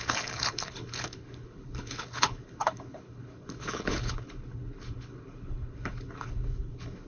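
Hands rummaging through a box of rickrack trim: irregular rustling and crinkling with scattered small knocks as pieces are picked up and moved.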